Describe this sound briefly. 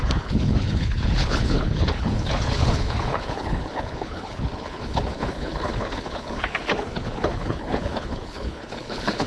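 Downhill mountain bike descent heard from a GoPro: wind on the microphone with tyres running over the dirt trail and sharp rattles and knocks from the bike on rough ground.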